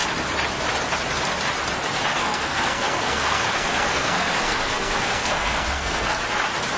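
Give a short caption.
Heavy rain pouring steadily onto a wet asphalt road and roadside plants, an even, dense hiss of drops.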